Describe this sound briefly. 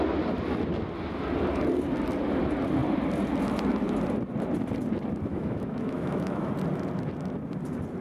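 Boeing 737-800's twin CFM56-7B turbofan engines at takeoff power as the jet rolls down the runway, lifts off and climbs away.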